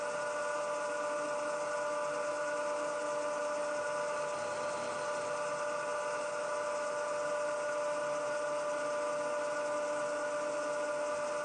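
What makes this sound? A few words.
milling machine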